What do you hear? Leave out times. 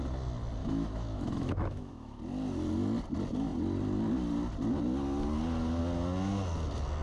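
Off-road motorcycle engine revving up and down as the bike is ridden over rough ground.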